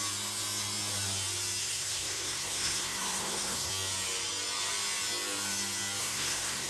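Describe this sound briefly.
DeWalt angle grinder with a metal cutoff wheel cutting through a corrugated steel roofing panel: a steady, harsh grinding with the motor's pitch wavering under load.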